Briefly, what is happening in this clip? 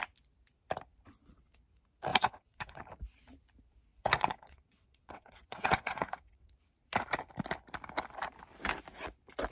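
Small pouches and their metal hardware being handled: scattered clicks, taps and light jingling in short bursts, with brief silences between.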